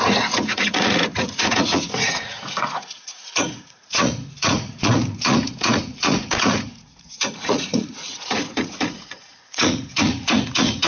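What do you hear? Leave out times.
Hammer striking a screwdriver held against an old metal tub drain fitting.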